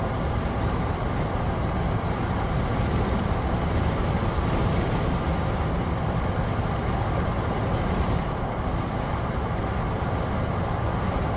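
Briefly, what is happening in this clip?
Steady engine and road noise heard from inside a vehicle's cab cruising at highway speed, an even low rumble that does not change.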